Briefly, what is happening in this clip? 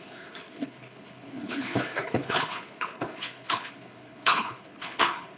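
Irregular small metallic clicks and taps of a magnetized Phillips screwdriver working a screw into the metal chassis of a Dell PowerVault PV-122T tape autoloader, with a faint steady hum underneath.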